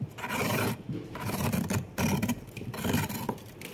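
Freezer frost being scraped by hand: about four rough scraping strokes with short pauses between them.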